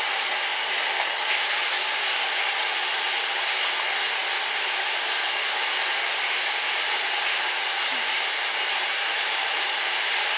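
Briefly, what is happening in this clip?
A steady, even hiss, like rushing air, with no crunching or other distinct sounds in it.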